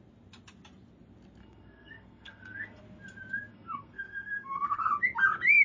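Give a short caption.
Caged kaso-kaso songbird whistling.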